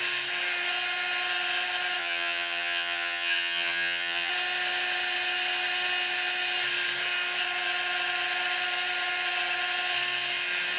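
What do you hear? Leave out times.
CNC machine's spindle running while a small end mill cuts a slot into a hard drive platter.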